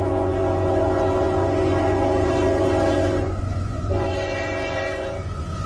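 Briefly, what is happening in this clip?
Union Pacific freight locomotive's air horn blowing a chord in three long blasts.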